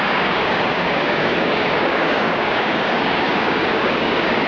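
Harrier jump jet hovering, its Rolls-Royce Pegasus vectored-thrust engine giving a steady, even jet rush with no rise or fall.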